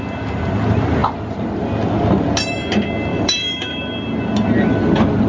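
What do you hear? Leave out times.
1951 St. Louis Car Co. PCC streetcar rolling past close by, a steady low rumble on the rails.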